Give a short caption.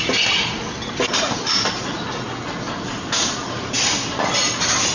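Gym weights clanking: irregular sharp metallic clinks and knocks of iron plates and bars.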